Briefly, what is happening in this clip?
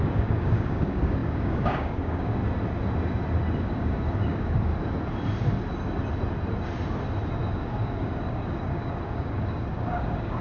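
LHB passenger coaches rolling steadily past as the express pulls out, their wheels running on the rails with a continuous low rumble.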